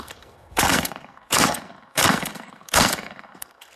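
Four shotgun shots about two-thirds of a second apart, each a sharp crack with a short echoing tail.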